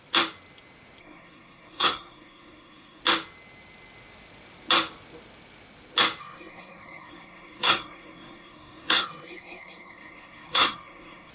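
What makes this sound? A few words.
metronome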